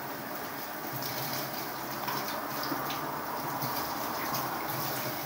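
Kitchen tap running steadily into a steel sink while morel mushrooms are rinsed under the stream by hand to wash out sand.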